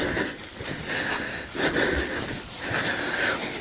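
A hiker's heavy breathing close to the microphone while walking uphill, about four breaths in a few seconds.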